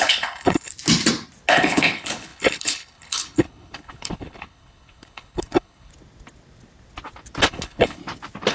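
Light clicks, taps and short scrapes of small model-locomotive gear parts being handled and picked clean with a toothpick, scattered and irregular, sparser in the middle.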